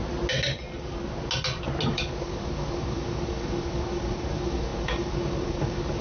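A metal spoon clinks a few times against the glass of a French press as coffee grounds and hot water are stirred. Then hot water pours steadily from an electric kettle into the press, with a few more light clinks near the end.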